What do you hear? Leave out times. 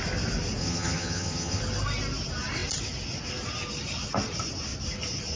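Sharp metallic clicks from a 1950s SAFFA Scintilla chrome-plated petrol lighter being worked by hand: a quick double click as the lid is snapped shut.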